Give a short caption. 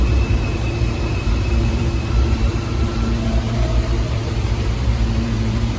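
New York City subway train standing in the station, humming steadily and low.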